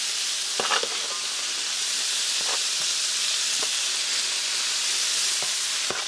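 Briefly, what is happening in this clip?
Thin-sliced ribeye frying on a hot oiled Blackstone griddle, a steady sizzle, with scattered sharp clicks and taps of a metal spatula on the steel cooktop as the meat is spread out.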